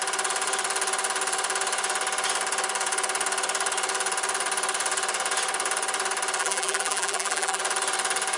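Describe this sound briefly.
Cine film projector running.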